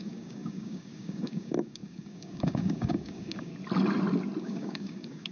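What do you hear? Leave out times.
Underwater sound picked up by a phone sealed in a waterproof case: a steady muffled low rumble of moving water, broken by irregular knocks and thumps of the case being handled.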